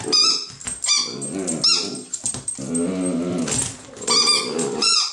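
Rubber squeaky toy squeaking as a dachshund puppy bites it: three squeaks in the first half, then a quick run of about four near the end. In between, the puppy growls low while chewing on it.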